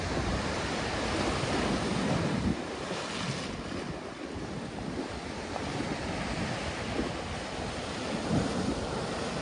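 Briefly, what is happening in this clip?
Big sea waves breaking and washing onto the shore.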